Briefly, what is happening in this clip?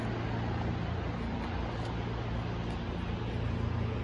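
City street traffic noise with a low engine hum.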